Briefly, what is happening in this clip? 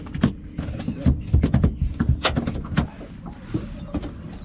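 Knocks and clatter of fishing gear being handled and people moving about on the deck of a small fibreglass boat, over a low rumble.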